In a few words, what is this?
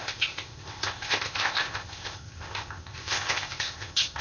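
chewing chips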